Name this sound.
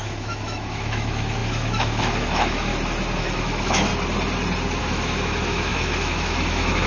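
tractor engine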